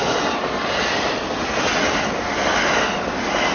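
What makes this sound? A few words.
train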